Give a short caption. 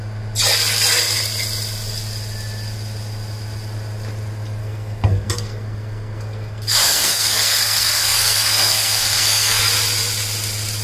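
Fenugreek seeds sizzling and spluttering in hot coconut oil in an iron kadai as a tempering for a curry, stirred with a metal spoon.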